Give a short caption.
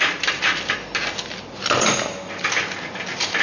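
Metal spoon clinking and scraping on a wire cooling rack and a stainless steel bowl as crisp fried chicken wings are dropped into the bowl. It is a string of irregular sharp knocks and rattles.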